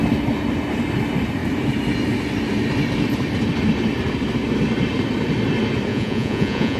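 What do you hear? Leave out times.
Passenger train's coaches running past on the track: a loud, steady rumble and rattle of steel wheels on the rails.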